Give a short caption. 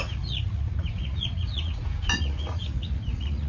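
Spoons and dishes clinking now and then during a meal, short sharp clicks scattered throughout.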